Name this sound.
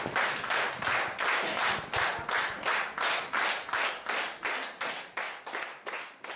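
applause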